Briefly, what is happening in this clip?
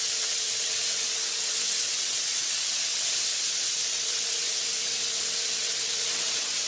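Wagner paint sprayer spraying latex paint: a loud, steady hiss of the spray.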